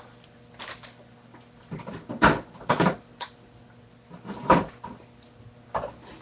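A series of knocks and clunks from objects being handled and set down, the loudest about two and a half seconds in and again a little before five seconds.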